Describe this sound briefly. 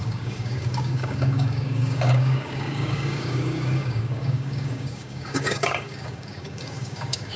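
Cut radish and carrot sticks being tossed and mixed by hand in a large steel tray, a rustling scrape, with sharp metallic clinks now and then as a steel colander knocks the tray's rim. A steady low hum runs underneath.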